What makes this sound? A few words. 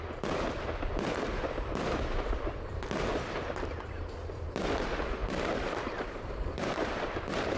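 fireworks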